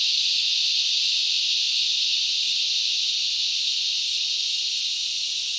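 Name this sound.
insects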